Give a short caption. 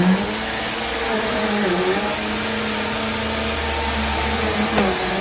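Corded bagless upright vacuum cleaner running continuously while it is pushed back and forth over a bare mattress.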